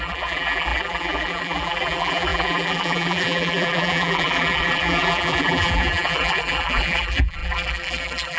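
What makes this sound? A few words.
vehicle noise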